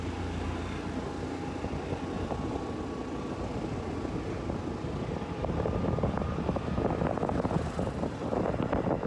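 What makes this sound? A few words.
vehicle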